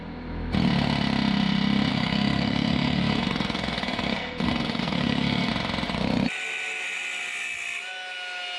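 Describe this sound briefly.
Pneumatic air chisel hammering on the seized eccentric cam locking collar of a snow blower auger bearing: two short bursts.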